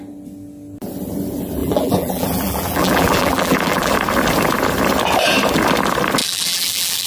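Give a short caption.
Sliced shallots frying in hot oil in a wok.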